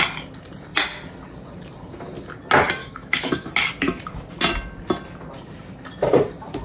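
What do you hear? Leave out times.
Metal forks and spoons clinking and scraping against ceramic dinner plates during a meal: irregular sharp clinks, a few ringing briefly.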